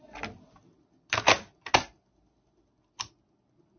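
Plastic and metal clicks and clacks of a cassette being loaded into an open Marantz Superscope CD-330 tape mechanism and its controls being worked: a loud clack about one and a half seconds in, then single sharp clicks about half a second later and again a second after that.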